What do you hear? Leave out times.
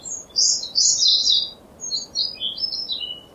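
Birds chirping and tweeting in short, scattered calls.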